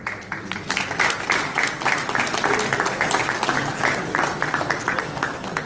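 Audience applauding, with one pair of hands clapping close and sharp, about six claps a second.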